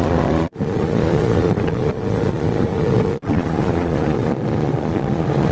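Motorboat engine running underway, a steady hum with wind buffeting the microphone. The sound drops out briefly twice, about half a second in and about three seconds in.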